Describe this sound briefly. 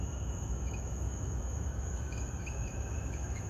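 Crickets trilling steadily at a high pitch.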